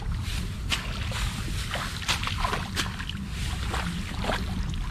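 Small splashes and sloshes of muddy paddy water as rice seedlings are handled and pushed into the flooded mud during transplanting, a few sharp splashes standing out, over a steady low rumble.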